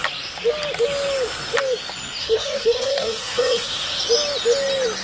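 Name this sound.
dove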